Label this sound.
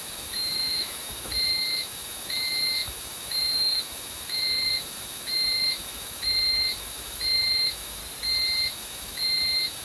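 beep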